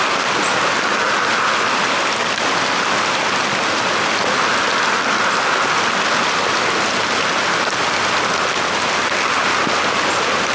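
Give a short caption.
Steady rain falling: an even hiss with scattered louder ticks of drops.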